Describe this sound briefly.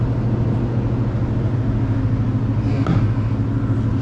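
Metal lockers and doors being handled, with scattered clicks and knocks.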